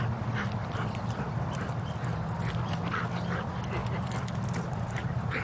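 A dog whimpering in several short bursts while at play, over a steady low hum.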